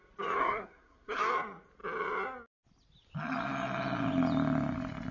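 A deer calls four times in short, evenly spaced bleats. Then a water buffalo gives one long, loud, low bellowing moo.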